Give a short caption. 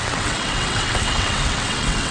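Steady rain falling on a wet street, with vehicles passing on the wet road.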